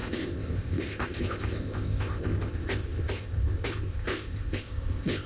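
Freight train of tank cars and covered hoppers passing at close range: a steady low rumble with sharp wheel clicks, about two a second.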